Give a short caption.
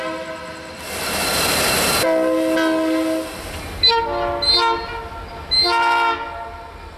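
Diesel locomotive air horn sounding a long series of short blasts.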